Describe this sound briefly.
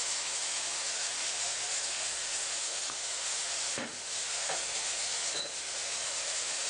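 Beef pieces frying in a steel wok: a steady, high sizzle.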